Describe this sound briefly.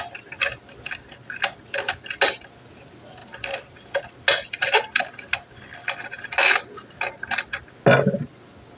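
Irregular small clicks, taps and clatters of plastic toy train wagon parts, tiny screws and a small screwdriver being handled on a tabletop.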